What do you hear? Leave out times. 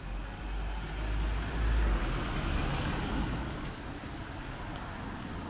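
A motor vehicle passing close on a wet street.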